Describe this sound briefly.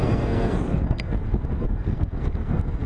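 Electric motor and propeller of a Multiplex Cularis model glider running at a steady speed with a high whine, heard over wind rushing past the onboard camera.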